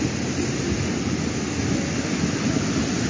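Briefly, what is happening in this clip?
Ocean surf breaking and washing up a sandy beach.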